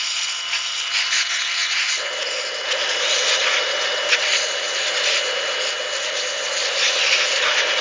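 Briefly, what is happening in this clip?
Pressure washer jet blasting grime off the steel boom and frame of a Case backhoe: a steady hiss and spatter.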